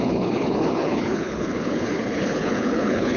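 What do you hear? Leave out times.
Handheld gas blowtorch burning, a steady rushing noise of the flame that holds even throughout.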